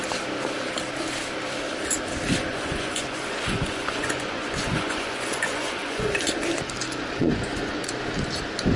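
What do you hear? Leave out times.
Steady fan hum under scattered small clicks from hands working potato-and-sago dough in a steel plate.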